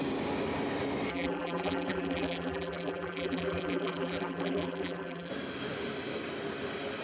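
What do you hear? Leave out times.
Freight train of covered hopper cars passing close by: a steady, loud rumble and clatter of steel wheels on the rails, with faint steady ringing tones over it.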